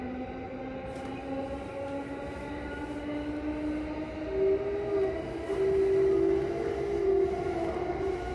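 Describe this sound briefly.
Electric commuter train heard from inside the carriage, its traction motors whining in several tones that rise steadily in pitch as the train accelerates. Wheel and rail rumble grows louder with the speed.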